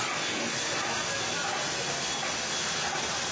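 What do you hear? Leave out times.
All-Fill Model 1545 piston filler and bottle conveyor running.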